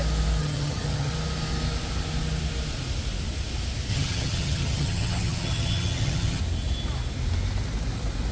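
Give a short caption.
City street ambience.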